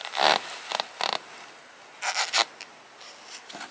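A folded paper poster rustling and crinkling in gloved hands as it is unfolded and held flat, in about four short bursts.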